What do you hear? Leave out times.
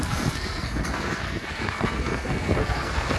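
Rush of wind over the microphone and the hiss and scrape of alpine skis carving on hard groomed snow during a fast downhill run. A few sharp knocks break in, and the rush eases briefly late on.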